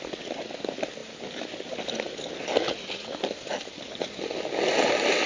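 Ice skate blades scraping and clicking on natural ice as skaters stroke along. A louder stretch of rasping hiss comes near the end.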